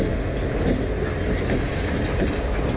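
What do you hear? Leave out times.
Freight train of covered hopper cars pushed by a diesel locomotive rolling across a road grade crossing.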